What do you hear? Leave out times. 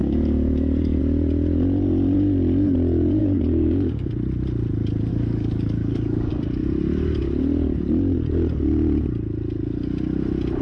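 2019 Apollo 250RX's engine running while it is ridden, its pitch rising and falling as the throttle opens and closes, with a few sharp knocks and clatter from the machine over the ground.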